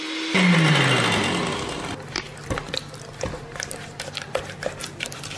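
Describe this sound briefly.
Countertop blender run in two short pulses on frozen pear purée.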